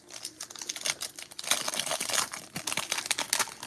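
Foil wrapper of a Mosaic football card pack crinkling and tearing in the hands: a dense run of crackles, busiest in the second half.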